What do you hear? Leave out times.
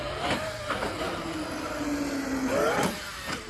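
Radio-controlled monster truck's motor whining, its pitch rising and falling over and over as the truck speeds up and slows down.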